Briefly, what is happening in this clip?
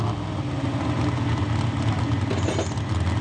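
Pro Stock 4x4 pulling truck's engine at full throttle under the weight sled, its pitch sagging as the load builds.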